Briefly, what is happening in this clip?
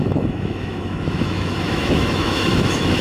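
Diesel engines of heavy trucks, among them a Hino dump truck, droning as they climb a hill.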